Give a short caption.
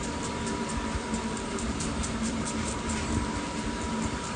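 Baby goat suckling from a bottle nipple.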